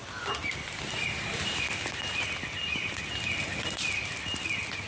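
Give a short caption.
Sharp crackles and snaps from dry grass and twigs.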